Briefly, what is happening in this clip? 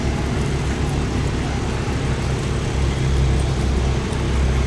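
A steady low rumble with a constant hum, like a running engine, throughout.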